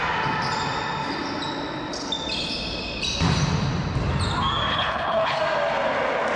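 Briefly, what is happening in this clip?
Volleyball rally in a reverberant sports hall.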